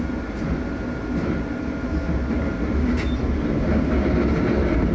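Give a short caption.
Stuttgart rack railway car running downhill on its rack track, heard from the front of the car: a continuous rumble with scattered clicks from the running gear.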